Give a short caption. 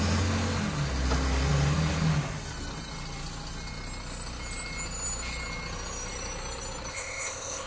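A heavy lorry's diesel engine rumbles as it works round a hairpin bend.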